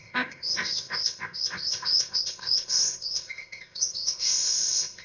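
Small pet monkey calling in a rapid series of short, high-pitched chirps, with a longer harsh screech about three and a half seconds in: protest and warning calls at being held and bathed.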